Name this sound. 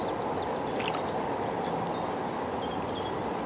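water splash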